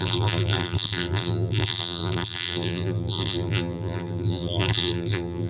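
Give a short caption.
A sheet of paper rustling, with small clicks and taps, as a toddler handles it, heard through a phone's speaker over a steady low hum.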